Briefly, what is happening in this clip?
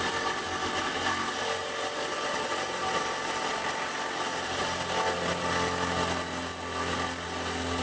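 Ozito reciprocating saw cutting through an aluminium alloy car wheel rim.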